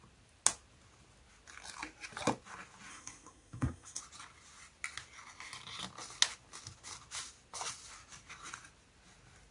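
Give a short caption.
Paper pieces being handled, folded and stuck down by hand: scattered faint rustles, crinkles and small sharp clicks.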